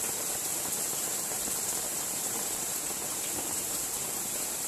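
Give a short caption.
Heavy downpour falling on a street: a steady, dense hiss of rain that stays even throughout.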